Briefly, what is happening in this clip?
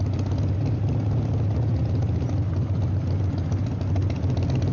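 Harley-Davidson V-twin cruiser engine running steadily and loudly at low revs while the motorcycle rolls slowly.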